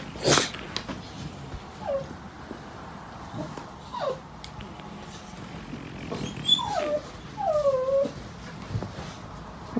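Two dogs play-wrestling, whining and yipping in short calls that fall in pitch, about four of them, the last the longest, with low growling underneath. A loud sharp noise about half a second in.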